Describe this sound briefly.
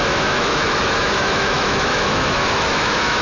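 Race car engines running hard at high revs, loud and distorted, with the engine pitch wavering up and down.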